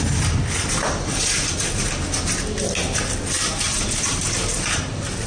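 A lemon half being rubbed and scrubbed against the plastic liner inside a refrigerator, with light clicks and knocks of plastic fridge parts being handled. The scrubbing is loudest at the start, then comes in short scattered scrapes.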